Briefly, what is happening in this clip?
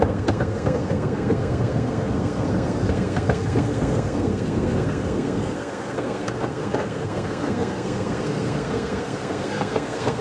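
12¼-inch gauge miniature steam train running along its track, a steady rumble of wheels on rail with occasional sharp clicks.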